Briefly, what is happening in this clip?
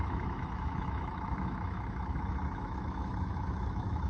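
Heavy diesel truck engine idling steadily.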